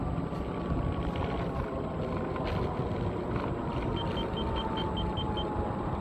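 Ninebot Mini Pro self-balancing scooter riding along, with wind rushing over the microphone and a thin motor whine that falls slowly in pitch as it slows down. A little past halfway, a quick run of about eight short, high beeps.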